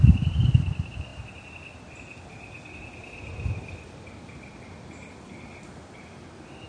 Soundscapes > Nature
outdoor ambience (birds, wind, dogs)
soft backyard ambiance, birds chirping, wind sounds, random neighborhood sounds. recorded from a phone, from a backyard.
ambiance, backyard, birds, field-recording